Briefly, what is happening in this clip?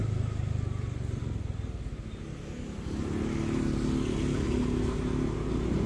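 Motorcycle ride on a paved street: steady engine and road noise, with wind rumbling on the microphone.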